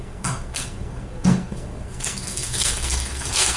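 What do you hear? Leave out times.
Trading cards being handled and laid on a glass counter.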